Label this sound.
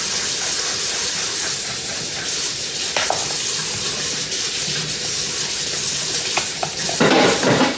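water tap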